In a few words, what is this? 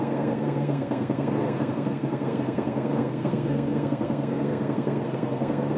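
engine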